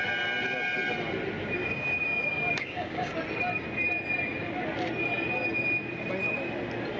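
Train wheels squealing in drawn-out high steady tones that recur several times, over the steady chatter of a crowd.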